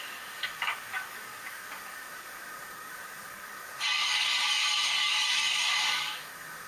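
Sound decoder of a Piko BR 232 diesel locomotive model playing through its small speaker. A few light clicks come about half a second in. Then a sudden loud hiss lasts about two seconds and fades, over a faint steady hum.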